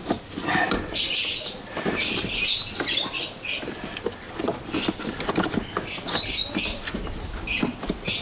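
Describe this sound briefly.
Rubber heater hoses being worked by hand onto the pipes of a new heater valve: scattered short squeaks and rubbing of rubber, with irregular light clicks and knocks from the fittings.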